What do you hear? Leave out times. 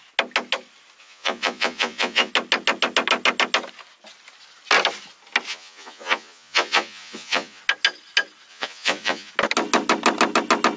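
A hand tool worked against pine boards: runs of fast, even rasping strokes with short pauses between them.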